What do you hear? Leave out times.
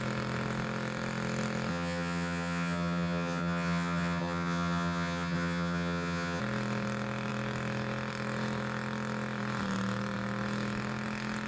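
Engine of a square-body Chevrolet pickup running hard at high revs while stuck in a mud bog, its wheels spinning. The engine note holds high, dropping briefly and climbing back again several times as it strains.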